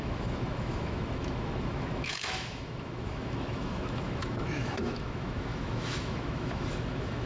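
Hand tools being handled at a car engine: a short rasping burst about two seconds in, then two sharp metallic clicks near the five-second mark, over a steady low background hum.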